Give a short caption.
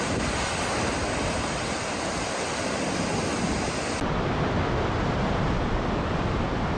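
Sea surf washing over shore rocks, a steady rushing of water with wind buffeting the microphone.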